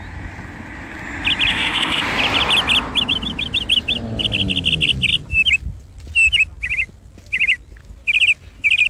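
Small birds chirping in quick runs of high repeated notes, then in short separate phrases. During the first half a vehicle passes, its sound swelling and then falling in pitch as it goes by.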